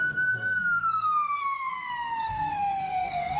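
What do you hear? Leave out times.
Ambulance siren on the wail setting.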